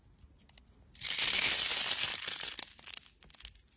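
Hands squeezing and pulling apart a soft squishy material, slime or a squishy toy, with a loud crackling, tearing noise lasting about a second and a half that starts about a second in, followed by a few soft clicks.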